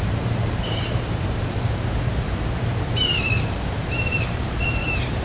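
A bird calling about five times, short clear high notes a second or so apart, over a steady low hum.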